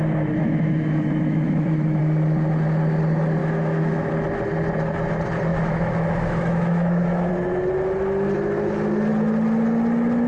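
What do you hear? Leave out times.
Yamaha XJ900N's air-cooled inline-four engine running hard on a circuit, its revs rising and falling repeatedly through acceleration and gear changes.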